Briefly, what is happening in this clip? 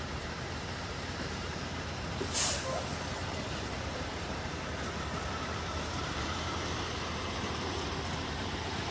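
Amtrak passenger train cars rolling past on the rails, a steady rumble with a few sharp clicks.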